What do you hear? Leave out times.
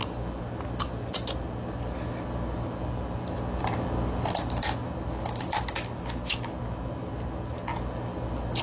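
Sharp clicks and cracks of king crab legs being picked apart and eaten.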